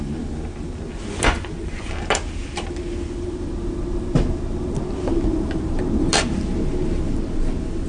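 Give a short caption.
A few sharp clicks and taps from small fly-tying tools handled at the vise.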